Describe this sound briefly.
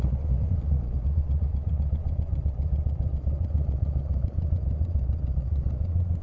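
Vintage Harley-Davidson V-twin engine running at low speed as the motorcycle rolls slowly to a stop.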